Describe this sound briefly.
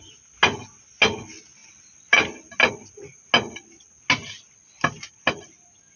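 A steel bar jabbing and chipping at packed mud around a tracked excavator's undercarriage roller, each stroke a sharp metallic clink with a short ring as the bar hits the steel.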